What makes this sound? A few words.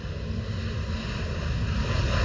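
jet airliner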